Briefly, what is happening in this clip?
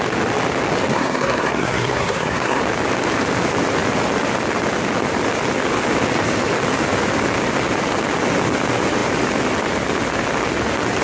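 Steady rain falling on a wet concrete road, an even hiss of drops.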